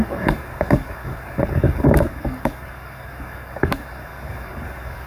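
Handling noise from the recording device being moved: a quick cluster of knocks, taps and bumps, then one more knock about three and a half seconds in, over quiet room tone.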